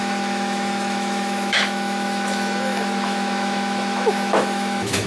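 A steady electrical hum, with a few sharp clicks of mahjong tiles being handled on the table: a loud one about two seconds in and two more near the end.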